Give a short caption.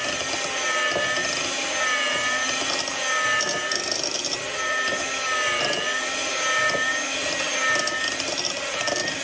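Electric hand mixer running steadily, its beaters whisking a thin egg-and-sugar cake batter, with a motor whine that wavers slightly as the beaters move through the bowl.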